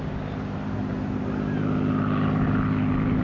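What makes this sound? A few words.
propeller aircraft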